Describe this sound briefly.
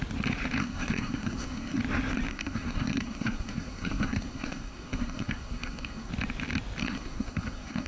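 Irregular rustling and soft taps of footsteps through grass, with handling noise from a handheld camera.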